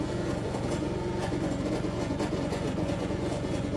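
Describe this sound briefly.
Saxophone feedbacker: a saxophone driven into electro-acoustic feedback, producing harsh noise. A dense, rapidly pulsing low buzz under a rough, shifting midrange, with scattered crackles, as the keys are fingered.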